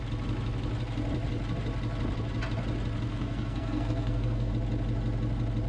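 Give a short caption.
1957 Chevy Bel Air's V8 being started.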